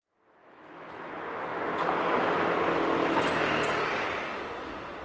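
A vehicle passing close by on a city street: its noise swells up out of silence to a peak about three seconds in, then fades away.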